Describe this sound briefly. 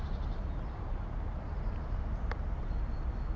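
Birds chirping in short high calls and trills over a steady low background rumble.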